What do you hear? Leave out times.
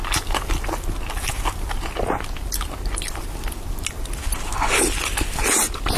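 Close-miked eating of steamed dumplings with a fried egg crust: steady wet chewing and biting, small mouth clicks and smacks.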